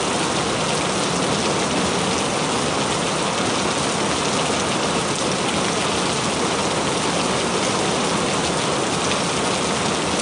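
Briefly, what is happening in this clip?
Steady rain falling, an even hiss with faint scattered drop ticks throughout.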